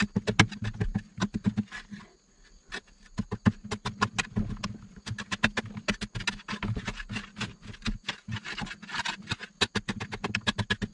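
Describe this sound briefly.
A long-handled digging tool scraping and chipping rapidly and irregularly at a packed earth wall, with loose dirt crumbling and falling.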